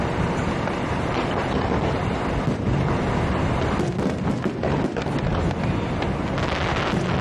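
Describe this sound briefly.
Aerial fireworks display: a continuous run of shell bursts and crackles.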